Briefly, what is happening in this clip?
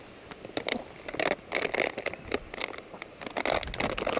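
Plastic water bottle crinkling and crackling in the hand while it is drunk from: a run of irregular crackles and clicks.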